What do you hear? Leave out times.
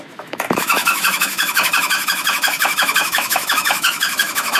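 Wood being worked with an abrasive hand tool: fast, even rasping strokes in long runs, broken by three short pauses.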